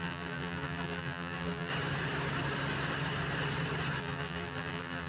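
Steady low mechanical hum, like an idling engine or motor. A few short, high chirps come in near the end.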